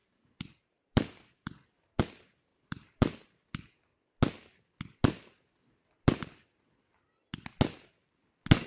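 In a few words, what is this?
fireworks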